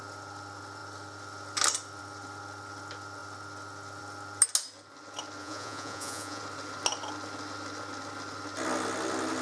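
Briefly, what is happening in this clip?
Metal lathe running with a steady hum.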